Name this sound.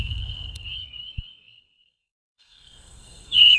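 campfire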